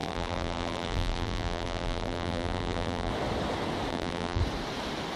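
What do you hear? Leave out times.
Steady rushing of a flood-swollen river pouring through a weir.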